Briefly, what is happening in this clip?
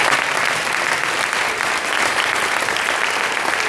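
Brief silence.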